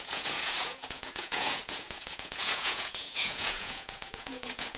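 Wrapping paper crinkling and tearing as presents are unwrapped: repeated bursts of crackly rustling, dense with small clicks.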